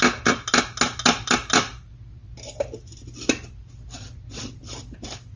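Lido 3 hand coffee grinder body being tapped in a quick run of about eight sharp knocks, roughly four a second, knocking leftover grounds out of the burrs. A few softer, slower taps follow over the next few seconds.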